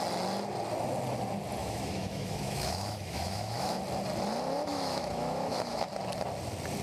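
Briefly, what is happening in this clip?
Full-size demolition derby pickup truck's engine revving up and down again and again as the driver accelerates and backs off, heard loud from inside the stripped cab, with a few sharp knocks.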